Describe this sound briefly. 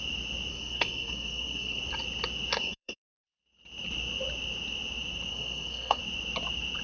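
Raccoons eating dry food from dishes, with scattered clicks and crunches as they chew and nose the bowls, over a steady high insect trill.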